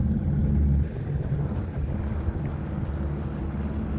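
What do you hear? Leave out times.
Wind buffeting the microphone in gusts, a low rumble that rises and falls.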